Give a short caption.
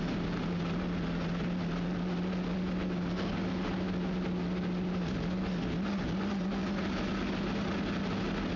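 ARCA stock car's V8 engine running very loud, heard from inside the cockpit as the car pulls away from the pits and out onto the track. The pitch holds mostly steady, with a few brief rises as the throttle opens.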